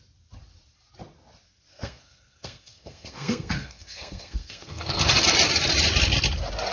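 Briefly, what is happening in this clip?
Intermittent clunks, knocks and short scrapes as the Commodore's automatic transmission and wooden boards are shifted about on a concrete floor.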